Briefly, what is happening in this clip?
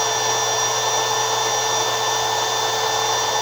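Cordless drill running at a steady speed, a long rod in its chuck spinning to clean out hydraulic lifter parts.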